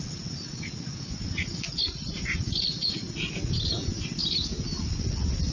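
Insects trilling steadily in a high, even buzz, with short bird chirps scattered over it and a low rumble underneath.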